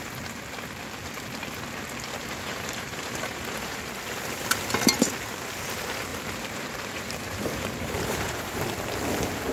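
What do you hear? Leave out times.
Steady heavy rain falling on a tarp shelter.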